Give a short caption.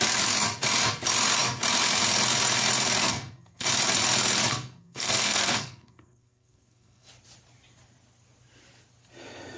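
Impact wrench with a 3/8-inch drive and a 9/16 socket hammering a lawn mower's blade bolt tight, the blade having worked loose and clunked. It goes in about seven short trigger bursts.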